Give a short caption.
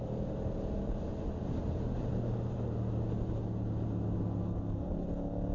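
Yamaha motorcycle engine running under way, heard from the rider's seat with wind rush, its note repeatedly climbing as the throttle opens.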